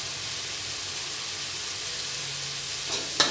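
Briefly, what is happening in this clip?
Minced meat and chili–shrimp paste frying in a steel wok with a steady sizzle.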